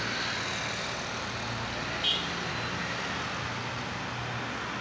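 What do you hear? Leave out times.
Steady hum of city street traffic, with distant vehicles passing.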